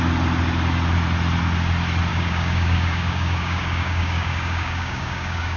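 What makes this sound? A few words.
siren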